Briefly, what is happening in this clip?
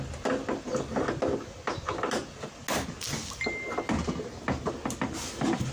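Irregular clicks and knocks of hands handling the plastic rear cabinet of a Samsung CRT television as it is being opened.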